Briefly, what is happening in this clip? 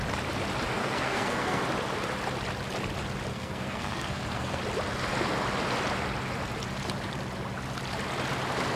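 Sea waves breaking and washing up a beach.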